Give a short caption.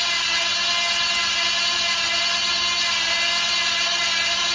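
Corded electric drill driving the screw of a 2-ton car tilter, lifting one side of a car.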